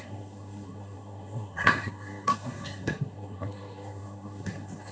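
Scattered light clicks and taps of eating with a spoon from a plastic food container, the busiest cluster about one and a half seconds in, over a steady low hum.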